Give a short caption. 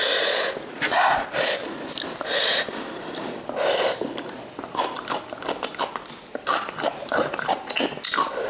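Close-miked mouth sounds of a person eating spicy jhol momo: chewing and lip smacking, broken by short sharp sniffs and breaths.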